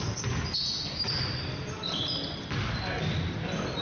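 Basketball game in a gym: the ball bouncing on the court, with many short, high shoe squeaks and players' voices.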